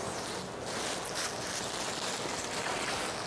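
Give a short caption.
Rustling of cloth and plastic-like sheeting as towels, washcloths and a large sheet are unfolded and handled, with scattered small knocks and steps.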